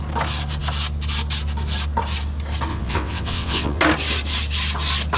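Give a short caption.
Hand-sanding a painted wooden box frame: rapid scratchy rubbing strokes back and forth along the wood.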